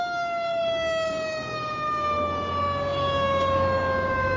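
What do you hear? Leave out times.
Fire pumper's engine running under a steady high tone.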